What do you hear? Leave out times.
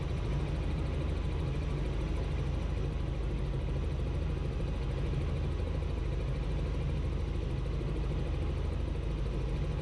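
Helicopter engine and rotor noise heard from inside the cabin in flight: a loud, steady drone, heaviest in the low hum.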